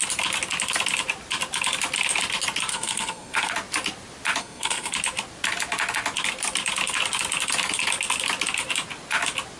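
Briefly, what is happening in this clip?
Steady fast typing on a Befriend iMagic G-MASTER Custom LED mechanical keyboard with clicky blue switches: a dense stream of sharp key clicks, broken by a few brief pauses.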